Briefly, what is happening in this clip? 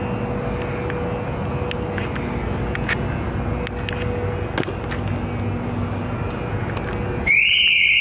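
Car alarm going off, set off by someone coming close to a parked car.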